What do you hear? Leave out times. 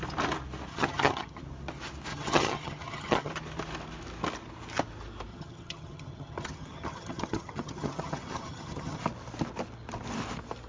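Cardboard shoe boxes being handled, folded and crushed underfoot on pavement.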